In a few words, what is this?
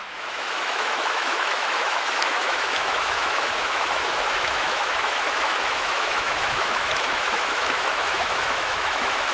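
stream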